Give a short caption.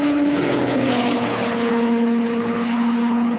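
Classic touring race cars passing on the circuit at racing speed. Their engine notes drop in pitch as they go by.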